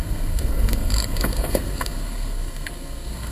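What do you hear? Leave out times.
Steady low car engine and road rumble heard from inside the cabin by a dashcam, with scattered faint clicks.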